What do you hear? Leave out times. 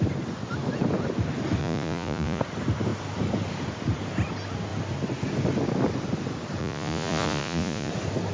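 Surf breaking and washing up a sandy beach, mixed with wind buffeting the microphone.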